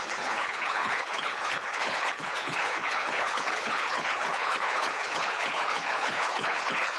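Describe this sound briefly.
Audience applauding.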